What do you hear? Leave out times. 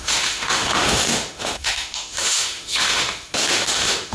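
Parchment paper rustling and crinkling as it is unfolded and peeled off a flat slab of margarine.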